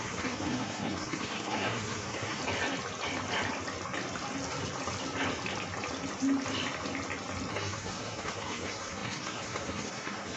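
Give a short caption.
Chicken curry gravy simmering in a kadhai: a faint, steady bubbling hiss with a few soft pops.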